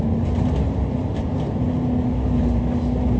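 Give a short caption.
Dennis Enviro500 MMC double-decker bus's engine and drivetrain heard from inside the upper deck.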